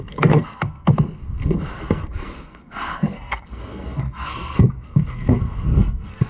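Irregular knocks and rattles of a mountain bike and the wooden boards of a homemade ramp and plank under its tyres and feet, with heavy breathing close to the microphone between them.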